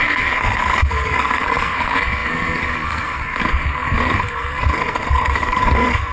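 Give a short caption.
Dirt bike engine under hard throttle.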